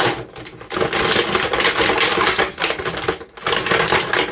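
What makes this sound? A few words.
plastic packaging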